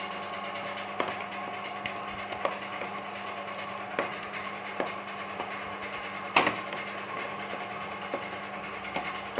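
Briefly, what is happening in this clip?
Masala sauce and water boiling in a wok, a steady bubbling hiss over a faint hum, with scattered sharp clicks and taps.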